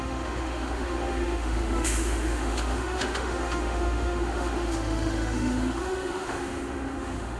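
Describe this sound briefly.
Heavy diesel earthmoving machinery, an excavator working with a dump truck, running steadily, with a few sharp knocks.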